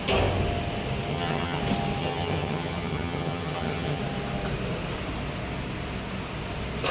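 Steady, fan-like machine hum with a sharp knock about a third of half a second in and a brief rustle near the end.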